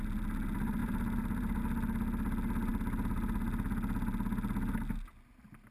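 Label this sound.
jet ski engine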